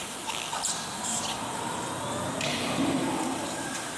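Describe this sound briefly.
EVERLIFT ELEP-20R stand-on electric pallet truck driving and turning, its electric drive motor whining with a pitch that rises and falls as it speeds up and slows.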